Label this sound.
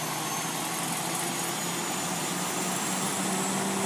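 fire truck pump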